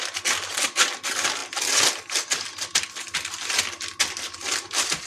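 Baking paper crinkling and rustling in irregular crackles as a small pressing tool pushes it down over a layer of ground roasted peanuts to compact it.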